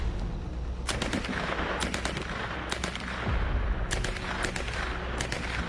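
Battle gunfire: irregular rifle shots and short bursts of machine-gun fire, some in quick pairs, over a steady low rumble.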